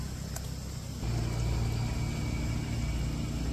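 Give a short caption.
Fish pakoras sizzling as they deep-fry in hot oil: a steady hiss with a low hum underneath.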